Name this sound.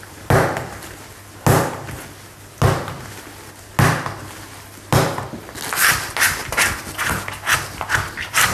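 bread dough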